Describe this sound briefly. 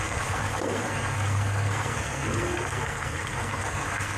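Battered banana pieces deep-frying in hot oil, a steady sizzle, as thin batter is drizzled in to form the crispy coating.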